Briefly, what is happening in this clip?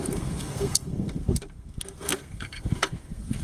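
Metal clinks, knocks and rattles of hand tools working on the alternator and drive belt in a car engine bay, over a steady low hum.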